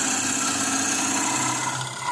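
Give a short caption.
Wood lathe starting up and running with a steady hum.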